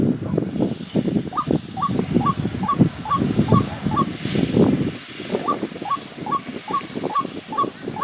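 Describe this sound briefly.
Animal calls outdoors.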